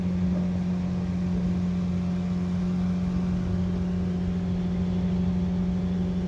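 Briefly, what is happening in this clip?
Outboard jet boat motors running steadily at speed side by side, with water rushing and spraying off the hulls.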